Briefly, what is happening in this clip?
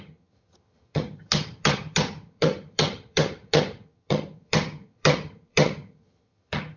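A hammer knocking the wooden arm bow of a continuous-arm Windsor chair down over its spindle tops in a dry fit.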